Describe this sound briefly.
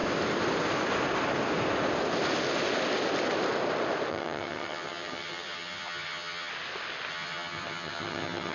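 Surf on a stony beach: waves break and wash up over the rocks in slow swells.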